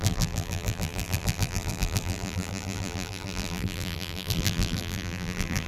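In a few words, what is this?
boat engine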